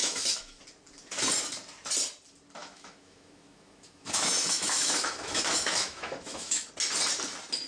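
Dishes and cutlery clattering and clinking as they are handled, in a few short bursts and then a longer, busier stretch from about four seconds in.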